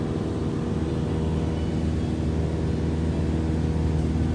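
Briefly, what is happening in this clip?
Single-engine high-wing light airplane's piston engine and propeller droning steadily in cruise, heard from inside the cabin.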